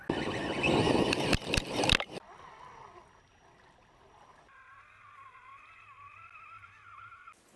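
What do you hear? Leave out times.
Radio-controlled scale crawler trucks driving off-road: the electric motors and gears whine, rising and falling with the throttle.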